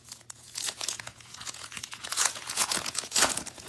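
A 2019 Topps Allen & Ginter trading-card pack being torn open by hand, the wrapper crinkling and tearing in irregular bursts that grow louder through the second half.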